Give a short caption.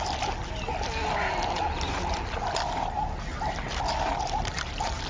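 Outdoor wildlife ambience.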